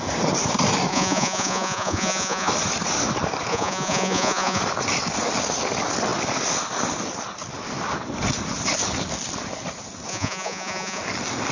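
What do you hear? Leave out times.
Red plastic sled sliding fast down a packed snow luge run.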